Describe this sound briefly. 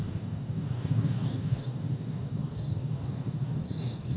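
Heavy street traffic heard from a moving two-wheeler: a steady rumble of engines and road noise, with short vehicle horn toots.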